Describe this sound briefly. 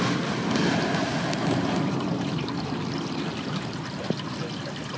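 Water sloshing and splashing as a person swims through a pond.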